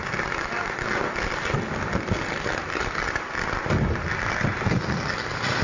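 Ground fireworks going off: a dense, unbroken run of firecracker bangs and crackling, with many low thumps.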